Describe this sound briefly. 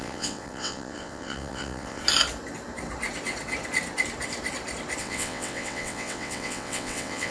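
A utensil stirring and scraping a cornstarch slurry in a small container.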